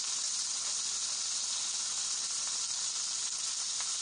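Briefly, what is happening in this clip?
Seasoned beef roast searing in a cast iron skillet, sizzling steadily with a few sharp pops.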